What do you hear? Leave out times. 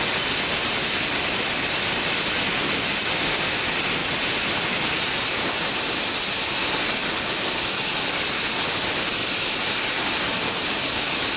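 Nakanishi HTS-1500 air turbine spindle running at 150,000 rpm while micro-milling hardened steel: a loud, steady hiss of compressed air.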